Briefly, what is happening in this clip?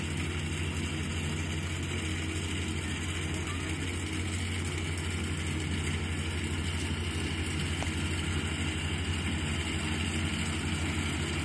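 Kubota rice combine harvester at work, its diesel engine and harvesting machinery running at a steady drone.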